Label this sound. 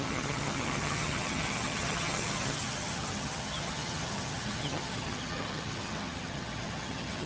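traffic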